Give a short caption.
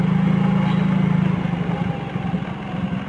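Yamaha motorcycle engine running steadily while riding.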